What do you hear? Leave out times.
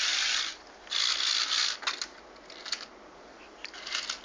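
Mini 4WD RC car driven in stop-start bursts.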